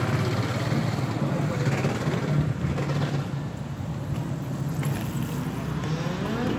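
Motorbike engines running, with a steady low engine note throughout. Near the end an engine revs up in rising sweeps.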